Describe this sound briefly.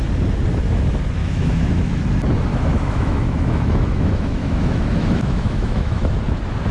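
Motorcycle engine running as the bike rides along the road, with heavy wind rush on the microphone.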